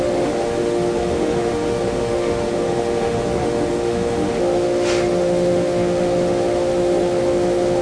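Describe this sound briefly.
A steady drone of several held tones, unchanging throughout.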